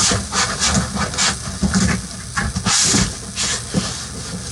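Cardboard and packing material being handled and pulled about during an unboxing: a run of irregular rustles and scrapes, the loudest about three seconds in.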